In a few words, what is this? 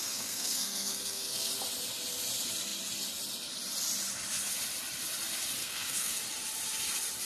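steam locomotive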